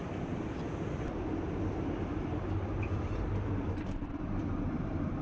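Steady cabin noise of an airliner in flight: a low, even rush of engine and airflow noise, with a few faint clicks.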